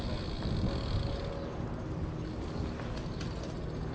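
Steady city street traffic noise, a mixed rumble of passing vehicles.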